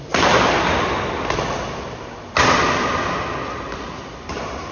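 Badminton rally: rackets hitting the shuttlecock, two loud hits about two seconds apart, each ringing and echoing in a large indoor hall, with fainter hits from the far end of the court in between.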